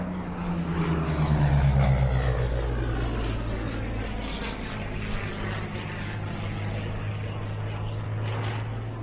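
Supermarine Spitfire Mk Vc's Rolls-Royce Merlin V12 engine and propeller on a display pass. The engine note drops in pitch about one and a half seconds in as the aircraft goes by, loudest at that point, then carries on as a steady drone that slowly fades.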